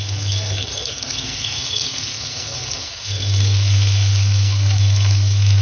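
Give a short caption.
Hot oil sizzling steadily as breadcrumb-coated bread rolls deep-fry.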